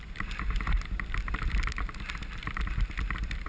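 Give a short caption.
A bicycle ridden fast over a bumpy snow-covered trail, heard from a camera riding along: constant rattling and knocking over the bumps, with wind rumbling on the microphone.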